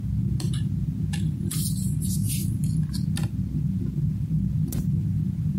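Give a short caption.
A folded certification card being handled and opened in the hand.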